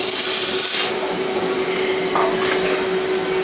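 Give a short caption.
Stick (shielded metal arc) welding with a 3/32-inch 6013 electrode on 14-gauge steel rectangular tubing.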